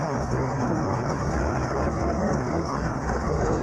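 Steady rain falling on the roof and windows, heard from inside a Mitsubishi L300 van's cab, with the van's engine humming low underneath.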